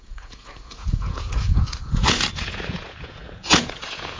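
Two 12-gauge shotgun shots about a second and a half apart, sharp and short, fired at doves passing overhead. A low rustle of movement comes just before the first shot.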